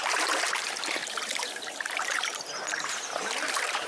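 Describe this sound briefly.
Shallow muddy water sloshing and splashing around someone wading through it, in uneven surges.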